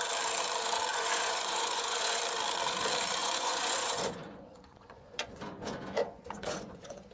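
Hand-crank winch being wound under load, hauling a 900 lb log up loading ramps: a steady rasping ratchet. It stops abruptly about four seconds in, followed by a few light clicks and knocks.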